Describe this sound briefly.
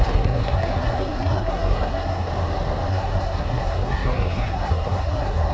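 Wind buffeting the microphone of a handlebar-mounted camera on a road bike riding along a paved street. It makes a steady low rumble, mixed with tyre and road noise.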